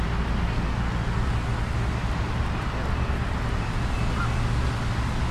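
Steady outdoor city ambience: an even low rumble of distant traffic, with a few faint short high chirps.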